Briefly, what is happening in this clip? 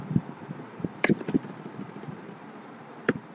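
Typing on a computer keyboard: irregular single keystroke clicks in short runs with pauses between, as code is entered.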